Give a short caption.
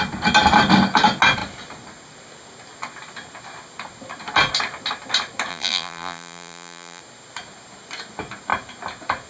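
Metal fasteners and aluminium extrusion parts of a CNC router frame being handled as bolts and nuts are hand-tightened: irregular bursts of clicking, rattling and rubbing.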